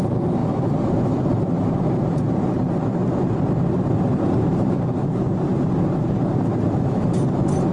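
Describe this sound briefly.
Airliner cabin noise in flight: steady engine and airflow noise, even throughout, with a faint steady hum.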